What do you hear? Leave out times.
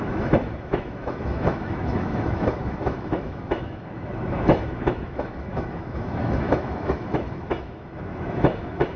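Passenger train coaches rolling past at speed, their wheels clattering over rail joints in a steady rumble with a quick, irregular run of knocks.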